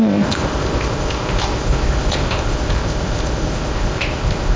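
A woman's short voiced exclamation with a falling pitch, a reaction to the sour fruit she is eating, followed by faint scattered mouth clicks as she chews.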